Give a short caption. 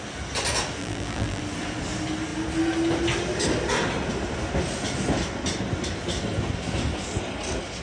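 Hankyu 3000 series electric train pulling out of the station and gathering speed. A steady low rumble of wheels on rail.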